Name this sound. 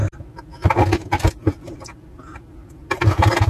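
wire strippers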